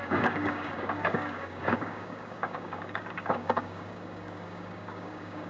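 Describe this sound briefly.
Diesel engine of a Case backhoe loader running steadily, with four bursts of clattering rocks as the bucket scrapes up and dumps stones into a tractor trailer.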